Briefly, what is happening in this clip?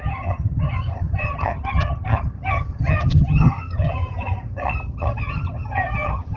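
A pack of rabbit hounds baying and yelping together, the typical sound of dogs running a rabbit's trail, with several voices overlapping throughout.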